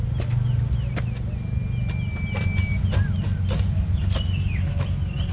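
Hoe blades striking into soft soil, scattered sharp thuds roughly once a second from several hoes working at once. Faint birdsong, short chirps and one held whistle, sits behind them over a low steady rumble.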